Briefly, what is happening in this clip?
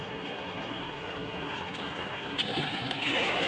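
River water rushing steadily over stones.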